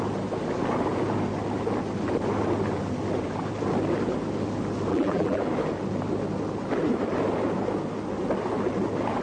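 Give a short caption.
Choppy sea water rushing and splashing, a continuous noise that swells and eases, over a steady low hum.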